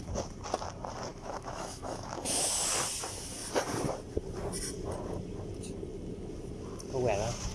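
Scattered clicks and knocks of test gear being handled, with faint voices in the background, and a sharp hiss lasting about a second, starting about two seconds in.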